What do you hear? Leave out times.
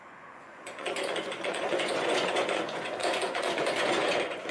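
Jungheinrich ETVQ20 four-way electric reach truck manoeuvring: a mechanical whirring from its electric drive and wheels, swelling in two long louder stretches.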